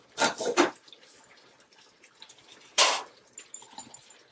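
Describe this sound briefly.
Pot of black beans simmering and bubbling faintly.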